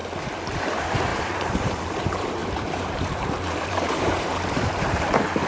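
Wind buffeting the microphone over the rush of a fast-flowing river, with irregular crackles and a steady low rumble. It gets louder about half a second in.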